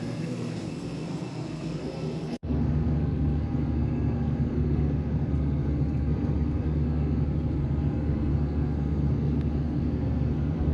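Airliner cabin noise in flight: a steady low rumble of the jet engines and airflow, which starts abruptly about two and a half seconds in. Before it there is a quieter steady hum of an aircraft parked at the gate.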